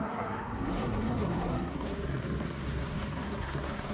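A light single-engine helicopter, an AS350 Squirrel type, hovering just above the ground with its rotor and turbine running steadily.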